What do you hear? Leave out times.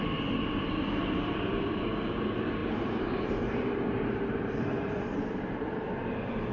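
An Elizabeth line Class 345 train pulling out of an underground platform.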